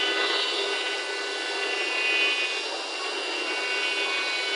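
CNC wood router's spindle routing grooves into a wooden door panel: a steady whine over the hiss of the bit cutting wood.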